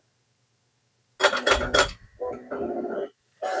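Flashforge AD5X 3D printer working on resume: starting about one and a half seconds in, a quick run of clicks and clatter, then a steady whir from the stepper motors as the toolhead moves.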